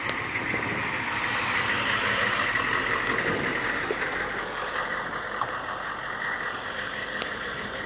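Humvee's V8 diesel engine running as the truck creeps slowly at low speed, with a steady high whine over the engine noise.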